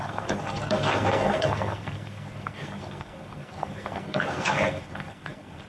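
Metal ladle stirring and scraping in a large aluminium pot of boiling liquid, with bubbling. There are two bursts of stirring clatter, about a second in and again about four and a half seconds in.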